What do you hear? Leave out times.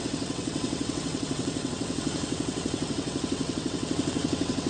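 Band sawmill running steadily, its blade sawing lengthwise through a mahogany log: a constant motor drone under the high hiss of the cut.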